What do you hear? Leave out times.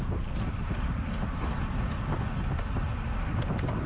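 Wind buffeting a GoPro action camera's microphone on a moving bicycle, mixed with tyre and road noise, with scattered light clicks and rattles.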